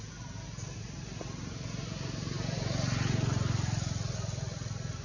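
A motor vehicle passing by: its low engine rumble grows louder, peaks about halfway through, then fades away.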